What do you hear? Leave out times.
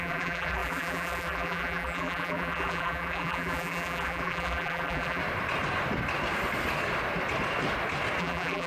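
Steam-hauled passenger train approaching at low speed.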